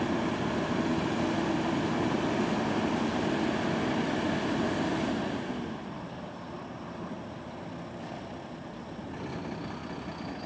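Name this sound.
truck engine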